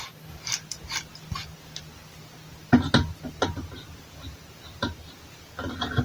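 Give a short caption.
Micrometer being set and tightened onto a small motor's steel shaft: faint scattered clicks and light taps.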